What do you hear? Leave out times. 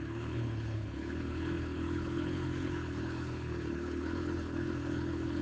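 Dirt bike engine running steadily as the bike is ridden along a dirt trail.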